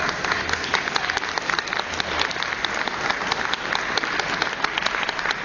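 Audience applauding: many hands clapping, starting suddenly and keeping up steadily.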